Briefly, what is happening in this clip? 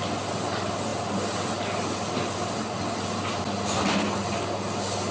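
Steady machine hum.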